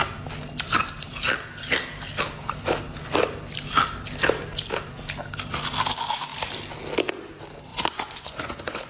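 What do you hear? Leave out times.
Crushed clear ice being bitten and chewed, a quick irregular run of loud crunches, over a faint steady low hum.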